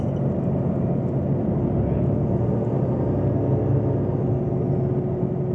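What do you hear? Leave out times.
Neoplan N 4416 Centroliner city bus heard from inside while driving: a steady engine and road rumble.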